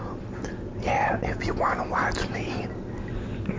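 A man whispering a few words, starting about a second in and lasting about a second and a half.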